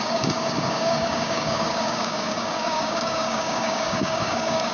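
Small electric motor and gearbox of a battery-powered toy ride-on motorcycle, whining at a steady pitch as it drives along. Its plastic wheels rumble and click on the concrete sidewalk.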